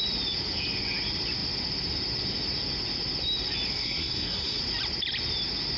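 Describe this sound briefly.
Steady high-pitched drone of an insect chorus.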